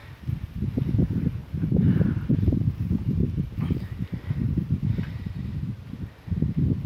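Wind buffeting the microphone in uneven gusts, a low rumbling noise that swells and drops every second or so, from a camera carried on a moving bicycle.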